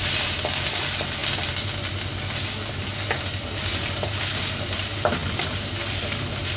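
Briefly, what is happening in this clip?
Mustard seeds popping in hot coconut oil in a clay pot, a run of sharp separate crackles.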